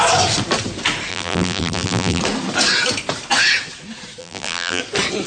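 A scuffle between men: grunting and strained cries as they grapple, with repeated thumps and knocks, loudest right at the start.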